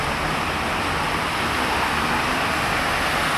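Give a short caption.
Heavy rain falling steadily while cars drive past on the flooded road, their tyres hissing and splashing through standing water.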